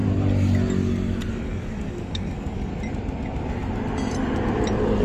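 Engines of passing road traffic, a steady low hum that swells again near the end, with a few light metal clinks of motorcycle brake caliper parts being handled.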